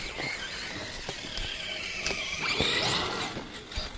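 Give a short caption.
Kyosho Blizzard EV RC snowcat driving through snow. Its electric motor and drivetrain whine, rising and falling in pitch with the throttle, over the churn of its tracks.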